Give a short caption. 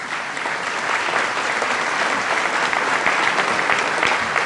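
Audience applauding.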